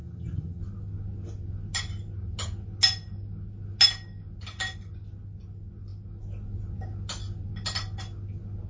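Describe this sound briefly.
Metal spoon clinking against a bowl of cereal and milk, sharp clinks at irregular intervals as it scoops, over a steady low hum.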